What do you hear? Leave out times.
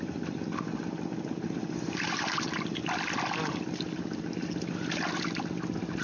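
A tractor engine running steadily.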